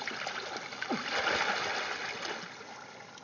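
Muddy pond water sloshing and splashing around a person wading chest-deep and pushing through it, loudest at the start and easing off.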